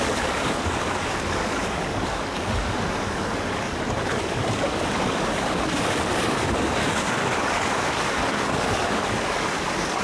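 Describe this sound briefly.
Ocean surf.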